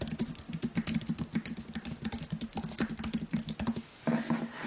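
Typing on the Apple Magic Keyboard of an M1 iMac: quick, irregular key clicks, several a second, with a denser, louder flurry about four seconds in.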